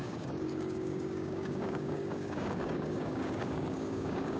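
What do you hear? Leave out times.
An old Honda motorcycle engine running steadily under way, heard from the rider's seat.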